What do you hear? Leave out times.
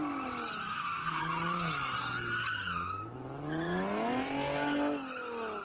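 Infiniti G37's V6 engine revving up and down over and over as the car drifts in circles, its tires squealing in long stretches, with two brief lulls.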